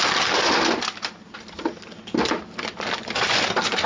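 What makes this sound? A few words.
sheet pan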